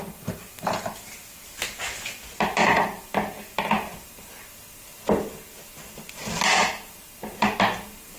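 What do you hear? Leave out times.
Screwdriver prying apart a two-part plastic washing-machine tub: irregular knocks, clicks and scrapes of plastic.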